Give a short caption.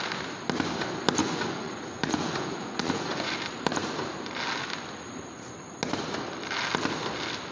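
Aerial fireworks.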